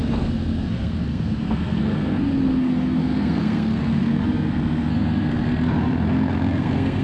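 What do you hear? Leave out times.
ATV engine running continuously, its revs rising and falling several times as the throttle is worked.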